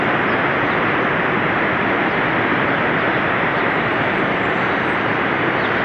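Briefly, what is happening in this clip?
Steady, even rushing noise that holds one level, with a few faint high ticks.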